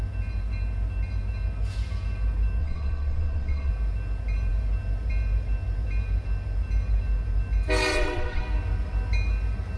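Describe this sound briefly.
Grade-crossing bell ringing steadily while an approaching freight train's diesel locomotive rumbles in, louder as it nears. The locomotive's air horn sounds two brief blasts.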